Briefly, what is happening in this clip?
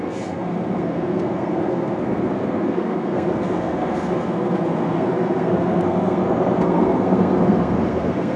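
Cabin noise of an Airbus A320 on its takeoff roll: the jet engines spooling up and the wheels rumbling on the runway as it accelerates. The rumble grows steadily louder.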